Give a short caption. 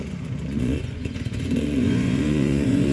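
Enduro dirt bike engines revving on a steep hill climb, the pitch surging up and dropping back in repeated bursts over a steady running note.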